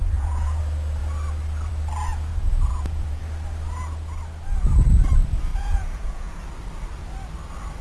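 Common cranes calling in flight: a flock giving scattered trumpeting calls, roughly one a second. A low rumble runs underneath and swells into a loud burst about four and a half seconds in.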